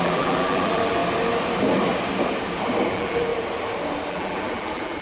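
Keio 1000 series electric train with a Hitachi two-level IGBT VVVF inverter, its inverter and traction-motor whine sounding as several steady tones over wheel and running noise, dying away toward the end.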